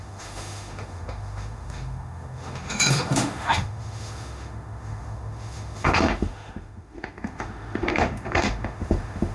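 Steel transaxle gears and shafts from a Murray riding mower clinking and clanking as they are lifted and set into the gear case. The knocks come in a few separate groups, the loudest about six seconds in.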